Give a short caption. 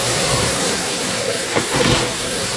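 Rotary floor buffer screening a hardwood floor, with its hose-connected dust-extraction vacuum running: a steady machine hum with one held tone.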